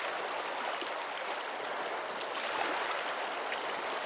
Russia, White Sea - White Sea, The Summer shore
White Sea, The Summer shore: the noise of the White Sea.
Белое море, Летний берег: шум моря.